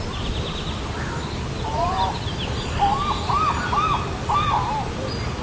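Birds calling: four short rising-and-falling calls in quick succession about halfway through, with a few higher chirps, over a steady hiss.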